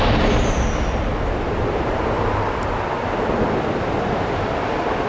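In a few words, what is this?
road traffic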